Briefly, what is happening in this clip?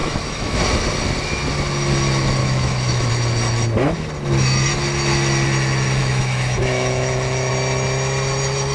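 Morgan race car's engine heard from onboard, running steadily at part throttle over wind and road noise.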